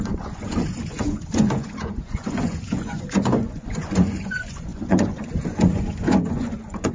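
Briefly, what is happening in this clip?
Rowing boat under way on the water, with irregular splashes and knocks.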